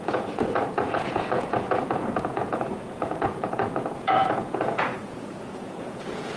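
Metal spoon tapping and scraping on a dosa tawa as potato masala filling is spread over the dosa. It makes a quick, uneven run of light clicks, with one louder clink a little past four seconds, and stops about five seconds in.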